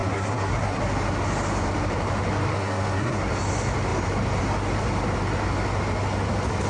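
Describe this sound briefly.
Inside a moving MTR M-Train (Metro-Cammell electric multiple unit) carriage: a steady low hum and rumble of the running train, with faint steady whines.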